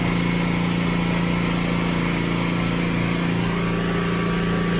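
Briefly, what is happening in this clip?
Mytee Escape electric truck mount starting up.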